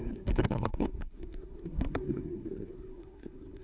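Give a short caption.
Muffled underwater water noise picked up by a submerged camera.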